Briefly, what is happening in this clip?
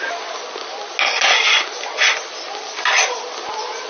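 Ceramic plates being set down on a stone countertop.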